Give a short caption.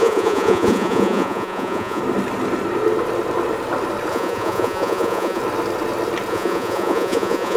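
Stone melanger running, its rollers turning and grinding chocolate in a stainless steel drum: a steady mechanical hum and rattle.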